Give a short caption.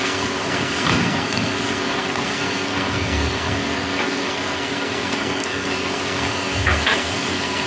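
Caramel syrup of melted sugar and water with cinnamon pieces, boiling in a saucepan with a steady bubbling hiss.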